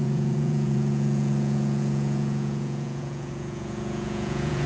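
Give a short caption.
Cummins ISX15 diesel of a Kenworth T800 tractor-trailer running steadily.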